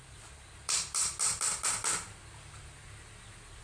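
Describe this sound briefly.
Small hammer tapping thin nails into a wooden box panel.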